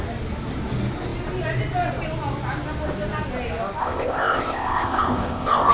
indoor markets
Binaural recordings
Sony PCM D100+ Soundman OKM II